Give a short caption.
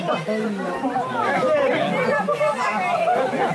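A group of people shouting and laughing over one another while splashing about in waist-deep water.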